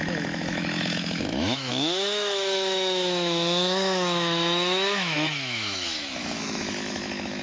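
Stihl MS 361 single-cylinder two-stroke chainsaw running at a low pitch, then opened up to full throttle about one and a half seconds in and held for about three seconds as it cuts into a log, with a slightly wavering pitch under load, before dropping back to a low pitch.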